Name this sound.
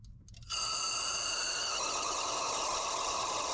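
aerosol spray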